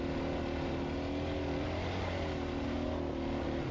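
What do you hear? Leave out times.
Dual-sport motorcycle engine running continuously as the bike is ridden off-road, its pitch rising and falling with the throttle.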